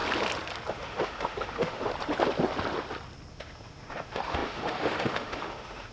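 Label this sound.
dog splashing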